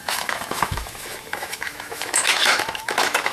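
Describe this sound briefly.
Packaging being handled and opened.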